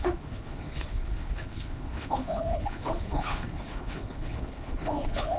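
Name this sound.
chicken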